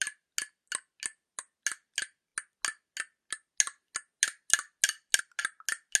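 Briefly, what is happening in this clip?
Eggs rattled together, their shells clicking against each other.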